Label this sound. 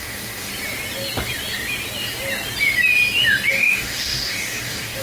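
songbird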